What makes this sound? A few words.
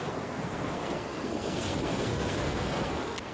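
ocean waves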